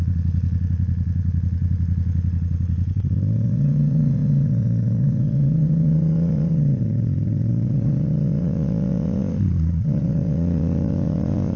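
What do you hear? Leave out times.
Yamaha MT-07's parallel-twin engine with an Akrapovic exhaust under way: it runs steadily, revs rise and fall.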